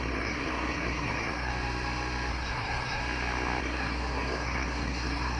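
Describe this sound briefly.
Electric RCA Chaos 600E RC helicopter hovering: the steady whine of its motor and drive gears over the whir of the rotor blades.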